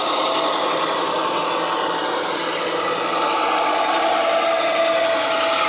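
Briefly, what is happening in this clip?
Sound-decoder diesel engine of an Irish Rail A class model locomotive working a train, its engine note climbing in pitch as it powers up.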